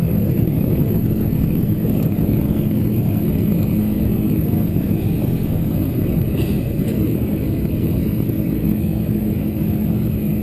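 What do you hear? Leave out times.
Boeing 747-400's four General Electric CF6-80C2 turbofans at takeoff thrust, heard inside the cabin: loud, steady engine noise with a low steady hum as the jumbo finishes its takeoff roll, lifts off and climbs.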